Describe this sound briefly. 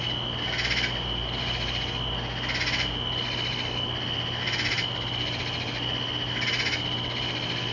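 Backyard summer-night chorus.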